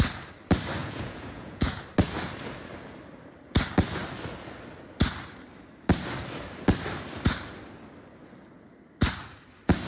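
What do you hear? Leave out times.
Death Punch consumer firework cake firing a long volley of aerial shots.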